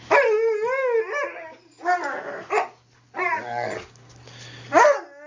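Alaskan malamutes play-fighting and vocalizing in four wavering, pitched calls; the first is the longest, over a second, and the last slides down in pitch near the end.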